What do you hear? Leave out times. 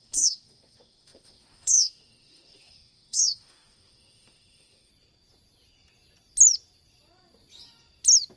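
White-eye (pleci) calling.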